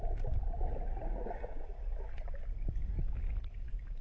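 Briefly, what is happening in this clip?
Underwater sound from a submerged camera.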